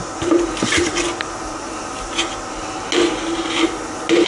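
Metal spoon scraping ghee out of a jar and tapping as the ghee drops into an aluminium pressure cooker: a series of short scrapes and knocks, some followed by a brief ring.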